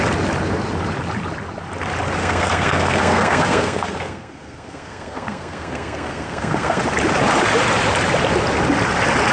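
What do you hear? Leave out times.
Sea waves lapping against shoreline rocks.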